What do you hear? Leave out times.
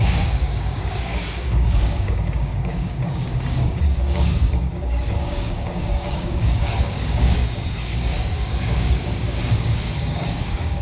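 Mirage volcano show: a deep, continuous rumble with repeated rushing bursts of noise as the gas fire jets flare over the lagoon.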